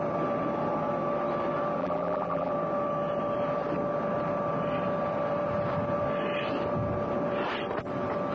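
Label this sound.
hum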